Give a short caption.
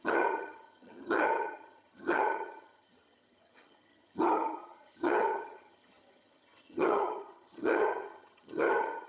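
Basset hound barking repeatedly in anger at another dog eating its dinner: about nine loud single barks, spaced out in small groups.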